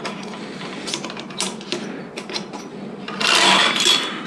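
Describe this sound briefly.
Claw pickup tool clicking and scraping against metal inside a Harley-Davidson Dyna fork tube while trying to grab the fork spring: a string of irregular light clicks and taps.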